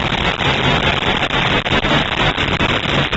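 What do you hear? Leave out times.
Ducati 888 racing motorcycle's 90-degree V-twin engine running hard at racing revs, recorded by an onboard camera with wind on the microphone. The engine pitch rises and falls with the throttle through the corners. The sound is very loud and saturated.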